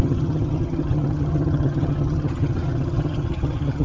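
Dirt bike engine running at low revs as the bike is ridden slowly, its pitch wavering slightly with small throttle changes.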